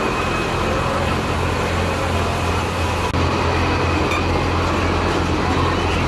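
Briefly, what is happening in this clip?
Caged laying hens clucking and calling.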